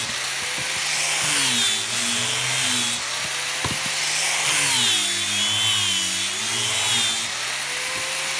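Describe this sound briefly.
Angle grinder fitted with a sanding disc, running without a break while sanding a wooden strip.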